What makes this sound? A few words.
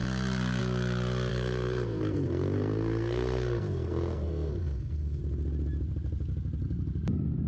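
ATV engine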